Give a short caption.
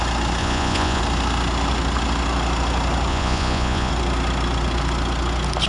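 Škoda Superb's 1.9 TDI PD four-cylinder turbodiesel idling steadily, heard from outside the car.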